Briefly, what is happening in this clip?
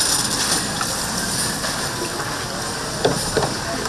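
Tteokgalbi (Korean grilled short-rib meat patties) sizzling as they cook.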